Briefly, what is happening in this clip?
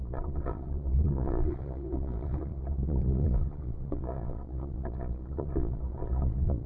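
Shallow ocean water sloshing and slapping right at the microphone at the water's surface, muffled, with irregular splashes.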